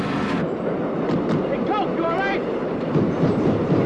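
Elevated subway train running on its tracks: a steady, dense rumble and clatter, with a brief burst of brighter noise at the very start.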